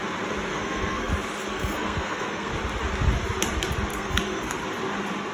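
Steady fan-like whirring, with irregular low thumps and a few faint clicks over it.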